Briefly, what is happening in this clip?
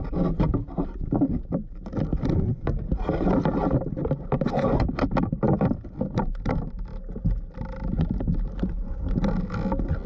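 Underwater sound picked up through a camera housing while a diver swims: a steady low rumble of moving water with dense, irregular crackling clicks throughout.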